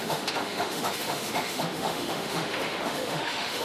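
Steam train working up a grade, heard from on board: a steady loud running noise carrying a fast, even beat of several pulses a second.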